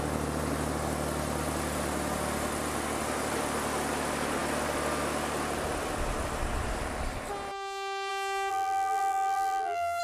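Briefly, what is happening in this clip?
Trains passing at close range.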